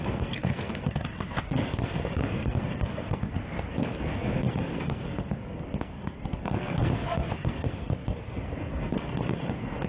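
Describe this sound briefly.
Fireworks display: a dense, rapid string of bangs and crackles from bursting shells and rockets launching in quick succession.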